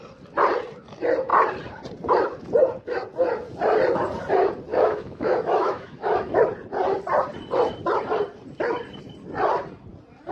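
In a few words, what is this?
dog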